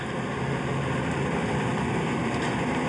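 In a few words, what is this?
traffic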